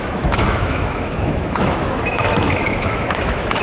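Badminton court sounds: a steady arena hubbub with a few scattered sharp taps and a brief high shoe squeak about two-thirds of the way in.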